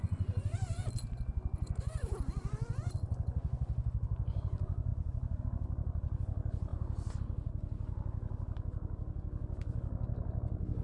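Helicopter rotor beating in a fast, even pulse, loud and steady.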